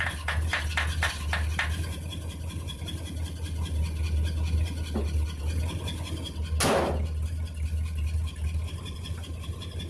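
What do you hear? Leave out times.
1964 Mercury Montclair's 390 FE big-block V8 idling steadily just after a cold start.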